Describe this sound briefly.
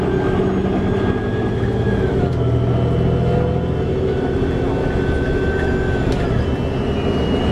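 Inside a 2011 New Flyer D60LFR articulated diesel bus cruising on a freeway: the Cummins ISL9 diesel engine and Allison B500R transmission running steadily under road and tyre noise.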